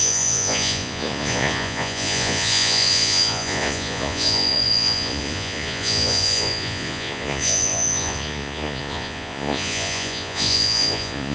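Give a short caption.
Passenger train running along the track, heard from inside the coach.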